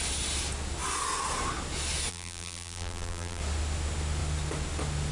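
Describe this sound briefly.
A man doing rapid Tummo-style breathing.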